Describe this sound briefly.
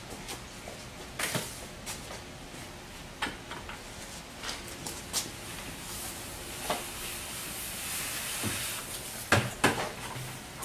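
Plastic buckets knocked and set down a few times.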